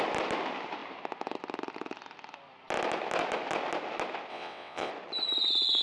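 Fireworks going off: two clusters of rapid crackling pops and a single bang about four and a half seconds in, then a high whistle that falls slightly in pitch, held to the end.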